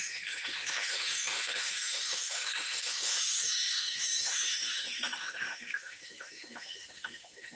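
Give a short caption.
Pointed gourd pieces sizzling in hot refined oil in a kadai, with light scraping from a spatula as they are stirred.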